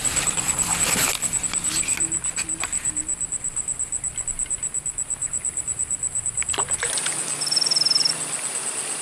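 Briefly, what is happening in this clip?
Insects trilling.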